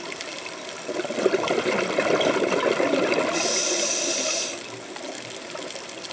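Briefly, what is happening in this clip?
A scuba diver breathing through a regulator underwater.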